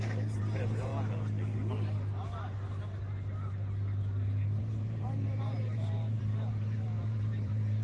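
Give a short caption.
Supercar engines at a launch strip. One car accelerates hard.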